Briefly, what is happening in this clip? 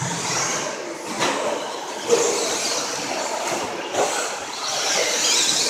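Radio-controlled stadium trucks racing on a dirt track: their motors whine high and shifting, over a steady hiss of tyre and track noise.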